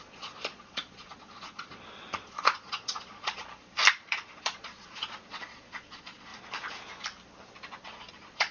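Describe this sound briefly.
Small paperboard retail box being opened by hand.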